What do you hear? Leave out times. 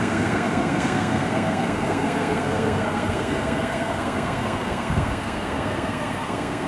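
JR East E233-1000 series Keihin-Tohoku Line electric train pulling out of the station: its traction motors whine in rising glides as it gathers speed over a steady run of wheel and rail noise.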